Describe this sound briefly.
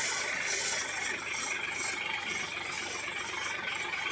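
Tractor engine running steadily as the tractor drives slowly.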